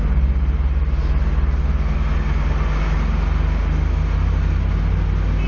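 Road traffic noise: a vehicle's rushing sound swells and fades in the middle, over a steady low hum.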